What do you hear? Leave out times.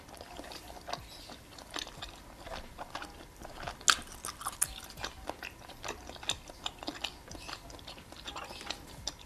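A person chewing skewered meatballs in chilli sauce: repeated wet mouth clicks and smacks.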